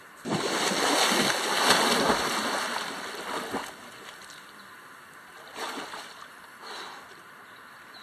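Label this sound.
swimmer splashing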